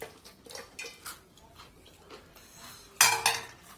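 Stainless steel bowl and plate clinking as curry is tipped out over rice: several light metal clinks, then a loud metal clank with a short ring about three seconds in as the bowl is put down.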